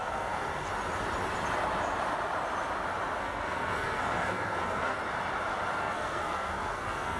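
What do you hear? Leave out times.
Freight train of covered goods wagons rolling past at close range.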